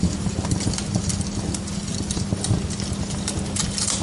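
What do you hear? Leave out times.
Open fire crackling in a fireplace: irregular sharp pops and snaps over a steady low rumble.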